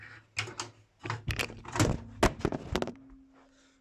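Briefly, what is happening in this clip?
Clicks and metal knocks of a screwdriver working the CPU heatsink screws and the heatsink being handled inside a Dell PowerEdge T310 server case, over a low hum.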